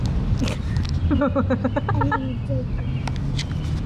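A voice in a quick run of about eight short, repeated syllables, each falling in pitch, lasting just over a second, with a few light clicks before and after.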